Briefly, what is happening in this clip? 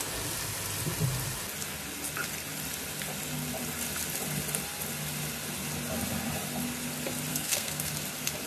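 Slices of soybean tempeh sizzling as they fry in hot oil in a nonstick pan, with scattered crackles and the scrape and tap of a spatula turning them.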